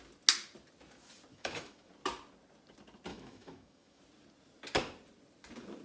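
Sharp clicks and knocks of kitchen utensils and containers handled on a counter while mixing dough, about six at irregular intervals, the loudest about three-quarters of half a second in.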